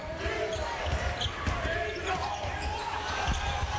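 A basketball bouncing on the court during play, with low thumps, the clearest about three and a half seconds in, over the steady noise of an arena crowd.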